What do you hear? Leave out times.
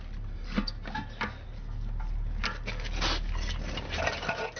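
Irregular metal clanks and clinks of a steel bar clamp and tools being handled against steel car wheel rims.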